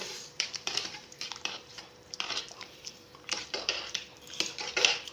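Metal spoon stirring cooked rice in water inside an aluminium pressure cooker, with irregular clinks and scrapes against the pot as the rice is loosened before the water is drained off.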